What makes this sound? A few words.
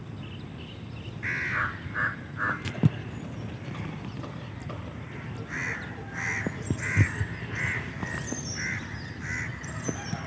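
crow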